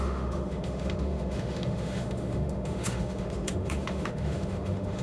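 Handling noise from a sheet mask packet and tissue paper: scattered crinkles and sharp clicks, the sharpest about two and a half to three and a half seconds in, over a steady low hum.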